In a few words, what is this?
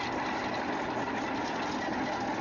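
steam traction engine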